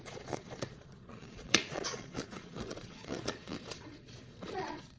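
Thin plastic packaging crinkling and rustling as it is handled, with scattered small clicks and one sharp snap about a second and three-quarters in.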